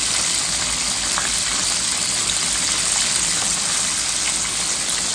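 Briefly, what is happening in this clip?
Batter-coated chicken pieces deep-frying in oil in a pan on a low flame: a steady bubbling sizzle.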